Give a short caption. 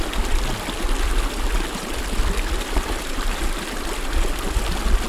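Small meadow creek flowing steadily, with a low rumble underneath.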